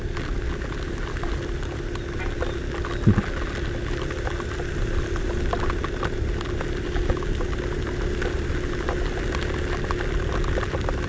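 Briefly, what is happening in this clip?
Honda Vario 125 single-cylinder scooter ridden through heavy rain: a steady hiss of rain and water off the wet road under a low, even engine hum, with many small ticks of raindrops hitting the helmet camera.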